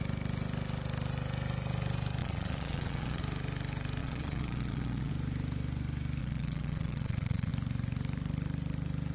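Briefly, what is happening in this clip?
Lister diesel engine on a ride-on mower running under load, its speed dropping and picking up several times.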